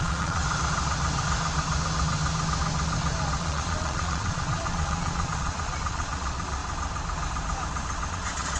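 Airbus A321 jet engines at taxi idle: a steady whine over a low rumble as the airliner taxis along the runway.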